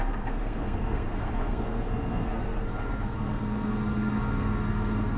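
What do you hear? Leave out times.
Cat 953C track loader's six-cylinder diesel engine running steadily under work, with a few metallic clanks.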